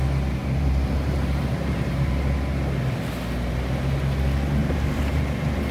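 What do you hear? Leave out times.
Outboard motor of an inflatable chase boat running steadily underway, a constant low hum with water rushing past the hull.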